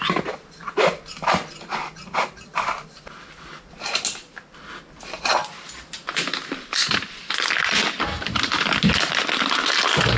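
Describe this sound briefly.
Hand work on the tractor: scattered clinks and knocks of metal parts and tools.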